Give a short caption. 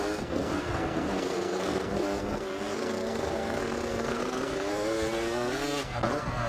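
Two-stroke Kawasaki KX dirt bike engine being ridden, revving up and dropping back again and again as the throttle opens and closes.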